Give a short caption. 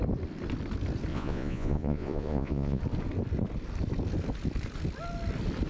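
Wind buffeting the microphone over the rumble and rattle of mountain-bike tyres running fast down a dirt trail.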